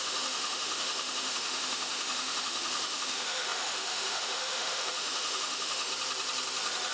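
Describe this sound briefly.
Belt grinder running steadily while a steel knife blank forged from ball bearings is ground against the belt, rough-grinding the blade's profile.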